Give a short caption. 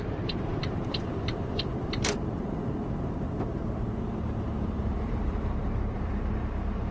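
Steady engine and tyre rumble inside a lorry cab on the move.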